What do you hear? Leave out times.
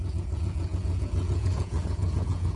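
A 1971 Oldsmobile Cutlass Supreme's V8 idling with a steady low rumble.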